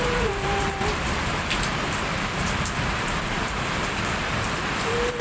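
Heavy rain pouring steadily, with occasional sharp drop ticks close by. A two-tone siren alternates between two notes for about the first second and comes back near the end.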